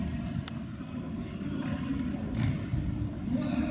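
Futsal ball being kicked on a hard sports-hall floor: a few sharp knocks in the first half and near the end. They sit over a steady low hall rumble with players' distant calls.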